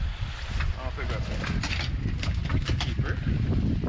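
Wind buffeting the microphone over the low rumble of a boat in rough water. A quick run of sharp knocks and clatters comes about two to three and a half seconds in.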